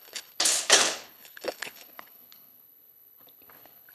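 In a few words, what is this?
cordless drill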